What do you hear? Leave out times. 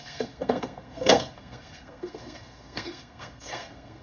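Hand-held can opener working around the rim of a metal can with faint clicks.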